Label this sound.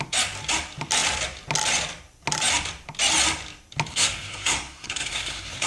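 servo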